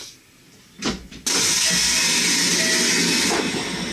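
A Kintetsu electric train standing at a platform vents compressed air from its pneumatic system. A thump comes about a second in, then a loud, steady hiss that lasts about two seconds and stops abruptly.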